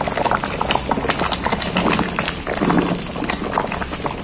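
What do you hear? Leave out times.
Grated mango in sugar syrup bubbling at a simmer in a pot while a wooden spatula stirs it, giving a steady run of small pops and clicks.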